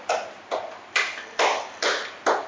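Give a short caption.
Percussive massage.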